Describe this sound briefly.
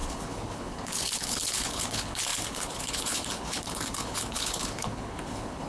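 Foil trading-card pack wrappers crinkling and tearing in faint, scattered bursts as packs are torn open by hand and the cards handled.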